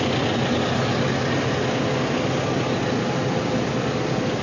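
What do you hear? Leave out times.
Large buses' diesel engines running steadily at a terminal.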